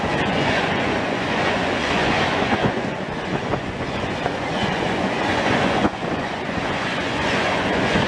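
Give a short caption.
Electric locomotive of the Howrah Rajdhani Express sounding two long horn blasts as it approaches at speed.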